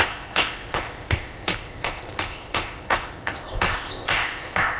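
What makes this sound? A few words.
stake pounding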